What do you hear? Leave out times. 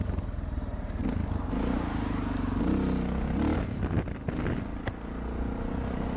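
2014 Suzuki DR650SE's single-cylinder four-stroke engine running through an FMF Powerbomb header and FMF exhaust under way on the road, the engine note rising and falling as the rider opens and closes the throttle. Wind noise rumbles on the microphone underneath.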